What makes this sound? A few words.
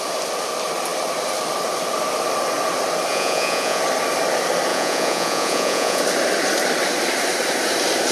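ambient noise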